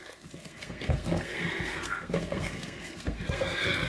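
Hands kneading a raw minced-meat mixture in a bowl: irregular wet squelching with soft thuds as the mince is squeezed and pressed.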